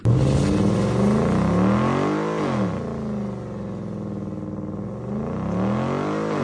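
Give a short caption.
Ford Mustang GT's 5.0 V8 revving hard up and down during a burnout and donuts, with the tires squealing.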